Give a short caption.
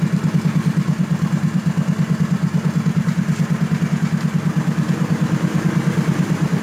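Yamaha Mio Sporty scooter's single-cylinder four-stroke engine idling with a steady, even low putter.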